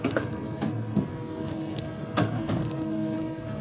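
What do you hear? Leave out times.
Shoe-making machine running with a steady hum of several tones.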